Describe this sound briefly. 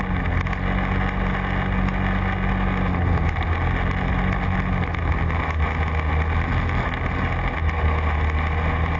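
Quad bike engine running steadily under way, heard from on board.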